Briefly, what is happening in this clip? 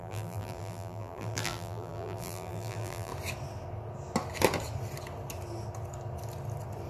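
An egg frying in oil in a pan, under a steady low hum, with a few sharp clicks of a utensil against the pan.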